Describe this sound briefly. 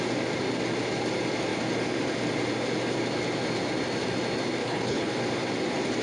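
Steady rumble and hum inside a jet airliner's cabin as it taxis on the ground with its engines at idle, with a few faint clicks along the way.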